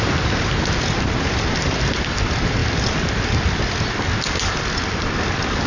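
Wind buffeting a phone's microphone while cycling, a steady low rumble, with a few faint ticks and two sharp clicks close together about four and a half seconds in.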